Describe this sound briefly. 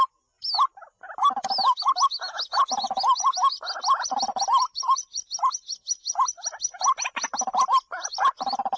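White-breasted waterhen chicks calling for the parent bird.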